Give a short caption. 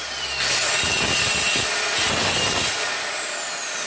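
Angle grinder fitted with a toothed wood-cutting blade, switched on and off several times and cutting through pieces of wood, the motor's whine falling in pitch each time it winds down between bursts.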